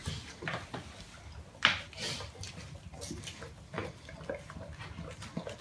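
A Great Dane eating from a hand-held stainless steel bowl: soft, irregular licking and chewing noises, with one sharper knock about one and a half seconds in.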